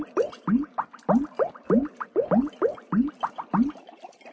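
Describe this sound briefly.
Water sounds.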